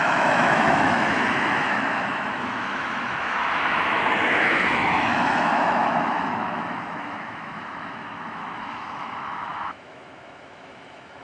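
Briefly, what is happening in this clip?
Emergency vehicles driving past close by on a road, their tyre and engine noise swelling as each one passes, with two loud peaks, one after the other.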